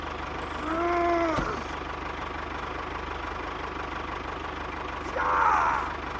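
Tractor engine running steadily at an even pace. A short pitched sound rises and falls about a second in, and a brief higher-pitched sound comes about five and a half seconds in.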